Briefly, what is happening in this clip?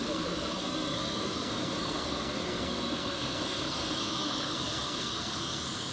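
Turbine helicopter running on the ground with its main rotor turning, ahead of lift-off: a steady turbine whine over a loud, even rushing of engine and rotor noise.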